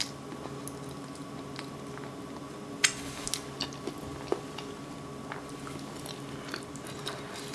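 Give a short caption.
Close-miked eating sounds.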